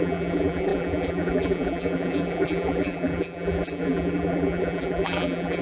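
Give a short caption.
Hand hammer striking steel on an anvil while forging split calipers: many light, irregular blows.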